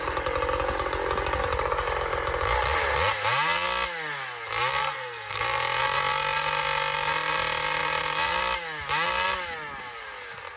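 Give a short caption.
Homelite chainsaw with its muffler removed, running loud and open: revved in many short throttle blips.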